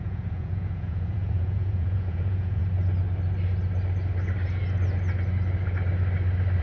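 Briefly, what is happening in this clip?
Distant passenger train running along the far riverbank.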